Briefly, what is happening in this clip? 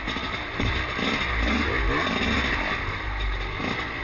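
Enduro dirt bike engine revving up and down as it is ridden over rough, muddy forest ground, heard from a helmet-mounted camera. A few sharp knocks and some clatter come from the bike hitting roots and ruts.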